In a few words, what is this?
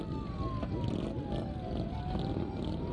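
siren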